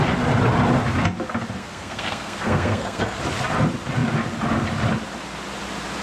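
Menzi Muck spider excavator working rock: a steady engine hum under irregular heavy crunching and grinding of stone.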